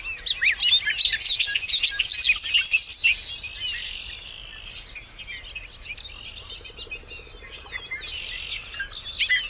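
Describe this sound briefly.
Bobolink singing: three long runs of its rapid, jumbled, high notes, with quieter stretches between them.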